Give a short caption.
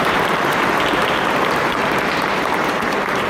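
A congregation applauding, a dense wash of clapping that slowly thins out.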